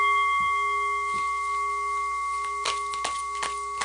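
A struck chime rings out suddenly and sustains, several tones sounding together and fading slowly. In the second half, a few sharp clicks come as tarot cards are handled.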